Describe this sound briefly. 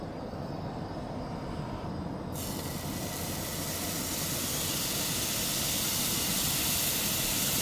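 Fish fillets sizzling in a hot cast-iron skillet on a propane camp stove.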